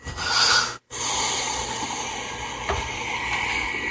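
Steady hiss of the running JBJ 28-gallon Nano Cube aquarium, heard close to its hood, after a brief rustle of handling in the first second.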